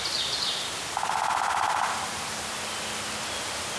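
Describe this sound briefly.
Outdoor nature ambience.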